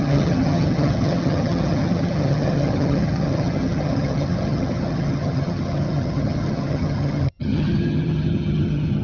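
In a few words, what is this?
combine harvester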